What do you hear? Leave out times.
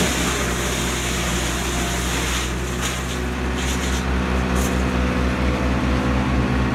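Caravaggi BIO 190T PTO-driven chipper-shredder running steadily off a tractor engine.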